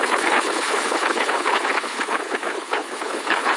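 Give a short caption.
Motorboat running fast at sea: wind buffeting the microphone and the rush of the churning wake, with the engine underneath.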